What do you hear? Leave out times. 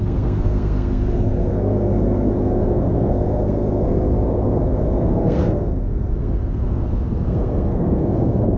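Motorcycle engine running under way on a winding road, with wind rumbling on the microphone.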